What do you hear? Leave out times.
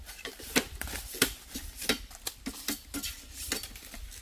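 Irregular sharp knocks and snaps of wood being worked by hand.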